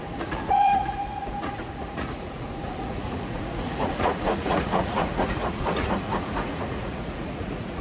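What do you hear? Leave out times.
Two double-headed steam tank locomotives and their passenger coaches pass close by with a steady rush of noise.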